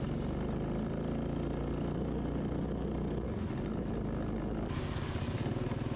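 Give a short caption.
Motorbike engine running while riding, with wind rushing over the microphone.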